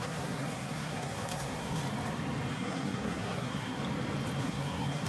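Dough sticks deep-frying in a pot of hot oil: a steady sizzle with small scattered crackles, over a low steady hum.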